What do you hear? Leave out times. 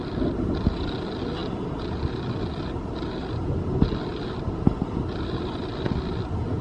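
Outdoor amusement-park ambience: a steady low rumble with scattered knocks and faint passing voices.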